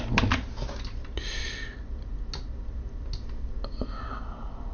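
A handful of separate computer keyboard and mouse clicks over a low steady hum, with a short hiss about one and a half seconds in.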